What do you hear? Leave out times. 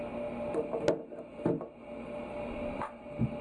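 Parts of a small electric air-horn compressor being handled.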